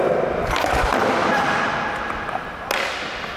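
Skateboard on smooth concrete flat ground: a sharp pop and clacks of the board as a big flip is landed, then the wheels rolling with a steady rumble that slowly fades. One more sharp clack about two and a half seconds in.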